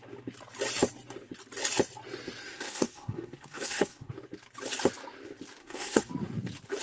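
Survivor Filter Pro hand-pump water filter being pumped steadily, about one stroke a second, pushing filtered muddy water out through its hose into a glass. It is still pumping nice and easy, not clogged by the mud.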